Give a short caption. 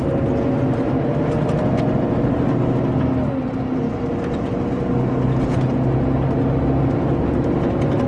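Volvo B9R coach's engine heard from inside the passenger cabin, pulling away and working up through the gears.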